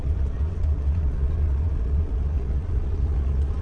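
Toyota Land Cruiser 70 Series pickup's 4.0-litre 1GR-FE V6 petrol engine idling, a steady low rumble heard from inside the cab.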